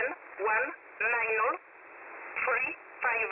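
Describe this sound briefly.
Shortwave number station E11 heard through a radio receiver.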